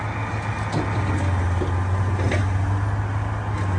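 Caterpillar 775E haul truck's diesel engine running with a steady low drone as the loaded truck drives off, with a couple of faint knocks about one and two and a half seconds in.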